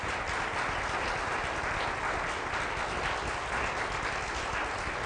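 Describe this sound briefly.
Audience applauding.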